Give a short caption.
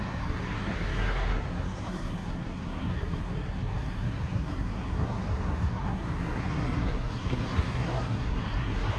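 Roadside street traffic.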